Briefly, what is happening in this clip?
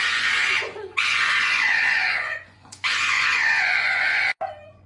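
Pug screaming while its front paw is held for a nail trim: a run of long, loud, high-pitched cries, one after another.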